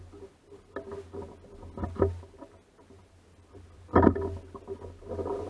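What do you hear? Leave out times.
Small sailing dinghy moored against a jetty, with water lapping at its hull and irregular knocks and clatter of the boat and its gear.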